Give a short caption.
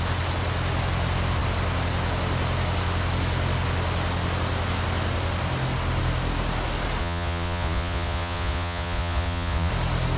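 Brand-new four-cylinder fuel-injected Continental IO-370 on a Cessna 172D running at low power with the propeller turning, warming its oil during the first run after installation. The steady low engine note shifts slightly a few times.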